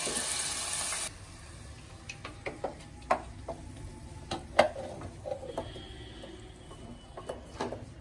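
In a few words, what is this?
cookware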